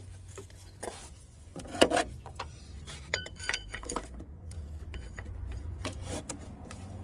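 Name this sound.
hand tools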